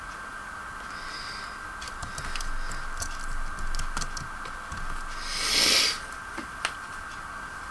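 Scattered light clicks and taps of a computer keyboard and a pen on a drawing tablet, with a brief hiss about five seconds in, over a faint steady high whine.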